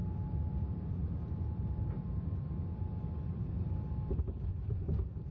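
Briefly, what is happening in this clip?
Airliner cabin noise while rolling on the runway after landing: a loud, steady low rumble of engines and wheels.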